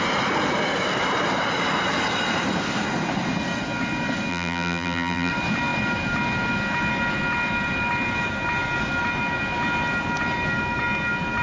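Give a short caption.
Long container freight train's wagons rolling past at speed: a continuous loud rumble of wheels on the rails.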